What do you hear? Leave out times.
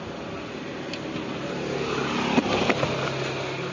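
Motor vehicles passing on the street.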